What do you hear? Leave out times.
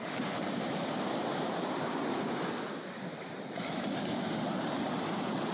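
Small ocean waves breaking and washing up a sandy beach, the surf swelling and fading in long surges.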